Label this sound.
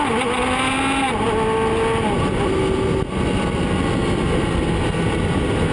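motorcycle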